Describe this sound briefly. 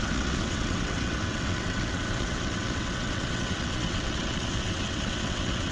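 Heavy diesel engine idling steadily.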